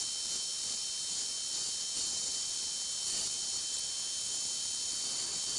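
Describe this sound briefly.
Milling machine running an end mill through square steel tubing: a steady high-pitched hiss and whine with almost no low rumble.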